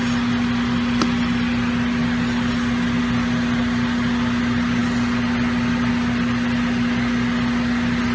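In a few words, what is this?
hum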